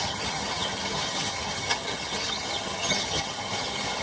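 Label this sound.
plastic sheet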